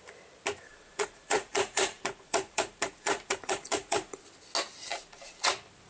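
A quick run of light taps, about twenty of them, densest in the middle and thinning out towards the end: an ink pad being dabbed onto a rubber stamp to re-ink it for another pass.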